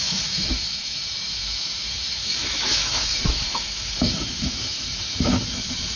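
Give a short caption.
Small metal clicks and knocks of a 10 mm wrench working the air-line fittings of a BMW X5 F15's rear air suspension.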